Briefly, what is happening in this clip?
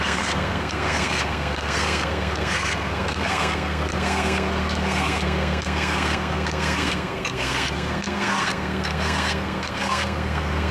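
Repeated rasping strokes of a hand-held round chainsaw file across the cutters of an Oregon 3/8" full-chisel chain on a Stihl 661C, stroke after stroke in short runs, sharpening a chain that had gone dull.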